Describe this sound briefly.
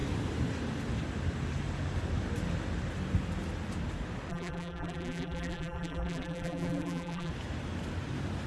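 Steady street traffic noise with a low rumble.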